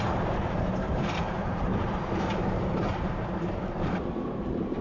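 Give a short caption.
Wind rushing over the microphone and road noise while riding a bicycle along a highway, with cars and trucks passing and a steady engine hum at times. The sound changes abruptly a few times.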